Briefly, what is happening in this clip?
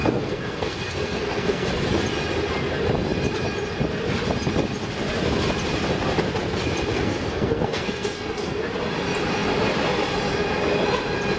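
Freight cars (covered hoppers and tank cars) rolling past on steel wheels: a steady, loud rumble with the clickety-clack of wheels over rail joints.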